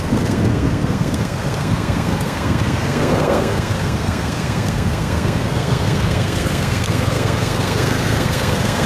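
Motorcycle engine running as it rides through slow city traffic, with jeepneys alongside and wind buffeting the microphone.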